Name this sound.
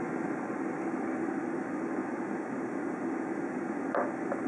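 knife chopping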